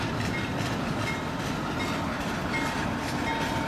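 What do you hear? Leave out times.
Freight train of autorack cars rolling past: steady rumble of steel wheels on rail, with repeated clicks as the wheels cross rail joints.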